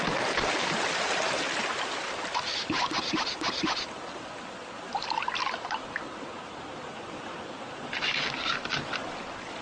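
Foley of a drink being drawn from a keg tap into a plastic cup: short bursts of trickling and small clicks, three times, over a steady hiss.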